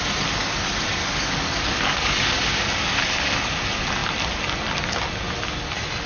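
Jeep Wrangler moving slowly across an asphalt lot, a steady low engine and tyre noise.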